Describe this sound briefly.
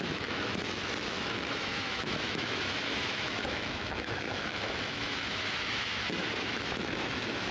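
Fireworks display bursting and crackling without a break, a dense loud crackle over a low rumble.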